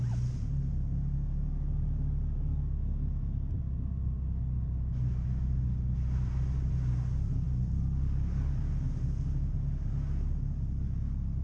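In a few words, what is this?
UTV engine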